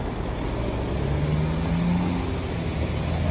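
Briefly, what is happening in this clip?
Road traffic on a wet street.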